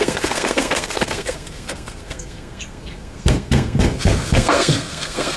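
Rustling and small creaks of a bound person straining against ropes on a wooden chair, then a run of heavy knocks and thuds on wooden floorboards about three and a half seconds in as she lurches up from the chair.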